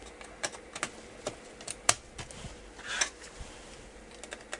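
Sharp plastic clicks and taps as SO-DIMM RAM modules are handled and pressed into a laptop's memory slots, irregular like typing, with a brief scrape about three seconds in.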